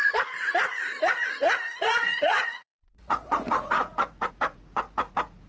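Laughter in quick repeated 'ha' syllables that fall in pitch, lasting about three seconds. After a short gap, chickens cluck in a fast, even run of short clucks, about five a second.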